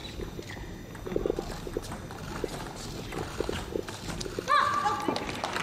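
Table tennis play: scattered light clicks of the celluloid-type ball on bats and table, with a short high squeak that rises then holds about four and a half seconds in.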